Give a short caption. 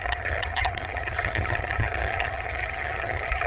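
Mountain bike ridden along a dirt singletrack.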